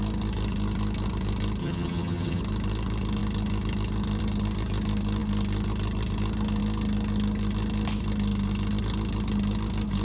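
Portable fire pump's engine running loud and steady, its pitch holding even, as the team sets off.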